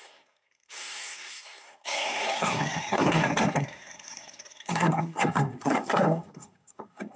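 Two short spells of hiss, then irregular knocking, clunking and rubbing as the cut rubber suspension cone and its trumpet are worked loose by hand from the rear subframe of a Classic Mini.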